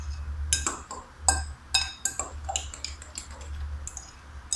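A metal utensil clinking repeatedly against a cut-glass bowl while beating raw egg mixed with grated carrot, onion and chili, about two sharp clinks a second in an uneven rhythm.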